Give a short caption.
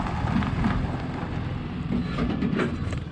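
Pickup truck engine idling steadily, with footsteps crunching on gravel and scattered clicks on top.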